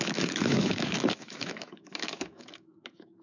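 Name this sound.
plastic wrap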